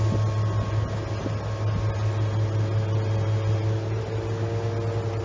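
Large tracked excavator's diesel engine running steadily with a constant low hum while the machine holds a suspended tank on its slings.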